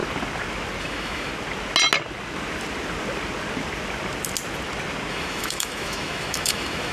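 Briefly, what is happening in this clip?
Kitchen knife chopping peeled potatoes on a cutting board.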